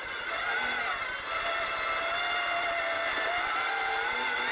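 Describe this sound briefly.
Toyota Hilux rally-raid truck's engine heard from inside the cockpit, under way.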